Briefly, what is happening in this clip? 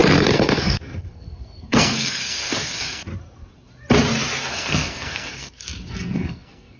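Glass bottles being smashed one after another: a quick series of sharp shattering crashes.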